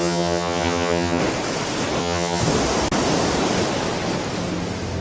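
Sea waves washing, a steady rushing background ambience laid under the picture, with a brief dropout about three seconds in.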